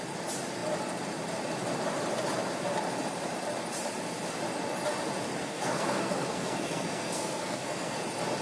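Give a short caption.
Rotary PET bottle unscrambler running: a steady, loud mechanical din of the turning disc, with empty plastic bottles rattling against each other and the steel bowl.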